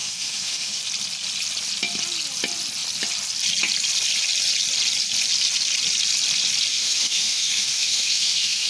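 Pieces of tilapia sizzling steadily in hot oil in a wok, with a few scrapes and taps of a metal spatula turning them in the first few seconds. The sizzle grows a little louder about four seconds in.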